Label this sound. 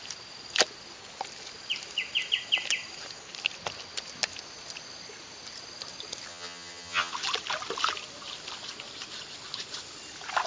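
clay kneading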